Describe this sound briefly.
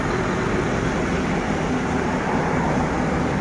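Scania R580 V8 truck engine running as the tractor unit hauls a heavily loaded low loader slowly past, with tyre and road noise.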